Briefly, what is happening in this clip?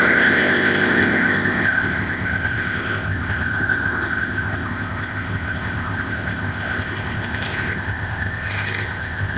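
Dune buggy engine heard from the driver's seat, revving up and falling back again and again as the buggy accelerates and slows.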